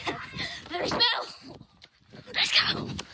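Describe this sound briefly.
A child running with a phone in hand: quick footfalls and knocks from the jostled phone.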